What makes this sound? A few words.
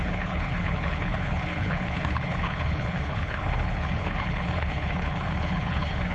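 CNC lathe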